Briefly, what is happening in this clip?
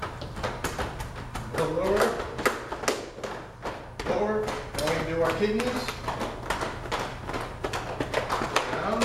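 Cupped hands patting the body over and over in a qigong self-patting warm-up: a long run of quick, soft slaps, with voices talking quietly at times.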